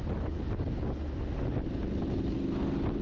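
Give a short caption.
Steady, heavy wind buffeting on the microphone of a motorcycle at road speed, with the Aprilia Tuareg 660's parallel-twin engine running underneath.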